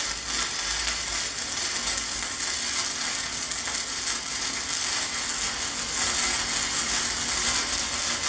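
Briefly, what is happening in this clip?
Electric arc welding on square steel tubing: a steady crackling hiss.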